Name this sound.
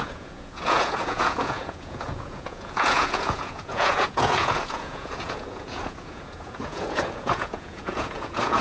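footsteps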